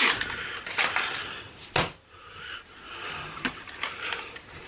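Paper label ripping off a Pillsbury refrigerated pizza-dough tube. About two seconds in the spiral-wound cardboard can bursts open with a single sharp pop, and soft rustling handling of the wrapper and dough follows.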